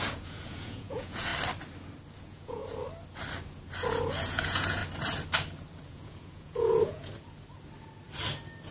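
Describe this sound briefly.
Silver Persian kittens giving several short mews, one rising in pitch, with scratching and rustling as they chew and paw at a cardboard tube on a tile floor.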